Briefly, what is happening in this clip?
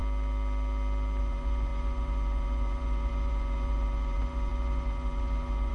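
Loud steady electrical mains hum from the hall's sound system, with its overtones, unchanging throughout.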